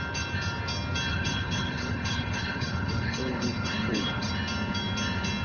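Amtrak passenger train approaching the station, with an even, rapid ringing of about five strokes a second.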